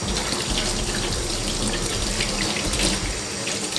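Kitchen tap running in a steady stream, shut off near the end.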